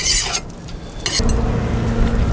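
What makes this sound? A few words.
griddle scraper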